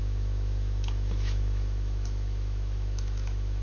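Computer keyboard being typed on: a few scattered, quiet keystrokes, over a steady low electrical mains hum that is louder than the clicks.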